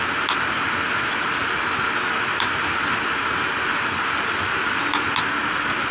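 Computer mouse button clicks: a single click about half a second in, another near the middle, and a quick double-click near the end, over a faint steady hiss.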